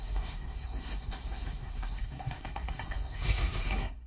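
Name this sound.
bong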